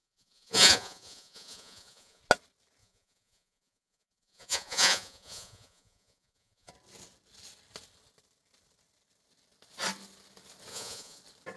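Metal spatula scraping across a Blackstone griddle's steel cooktop in several short strokes, scooping up fried onions. There is one sharp tap about two and a half seconds in.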